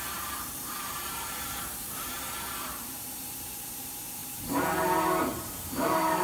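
Daewoo DMV-500 CNC vertical machining center running its axes through short repeated traverse moves. The axis drives give a pitched whine in pulses about once a second over a steady hiss, faint at first and much louder from about four and a half seconds in.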